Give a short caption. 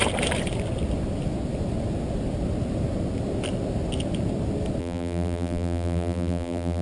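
Steady low wind noise on the microphone with water moving against a kayak's hull, broken by a few brief splashes and knocks.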